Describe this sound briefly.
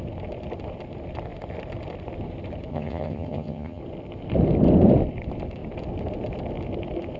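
Mountain bike rolling along a gravel and grass forest track: tyres running over the loose surface and the bike rattling over bumps.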